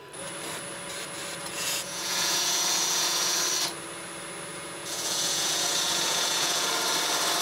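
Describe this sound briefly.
A turning tool cutting the base of a small wooden goblet spinning on a wood lathe.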